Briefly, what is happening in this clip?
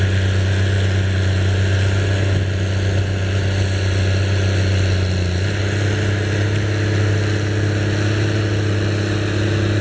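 Challenger MT765C rubber-tracked tractor's diesel engine running under load while pulling a Väderstad TopDown cultivator through the soil.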